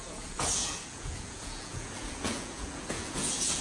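Kickboxing sparring: a few sharp thuds of gloved punches and shin-guarded kicks landing, about half a second in and again near two and a half and three and a half seconds, with footsteps on the ring floor over a low steady rumble.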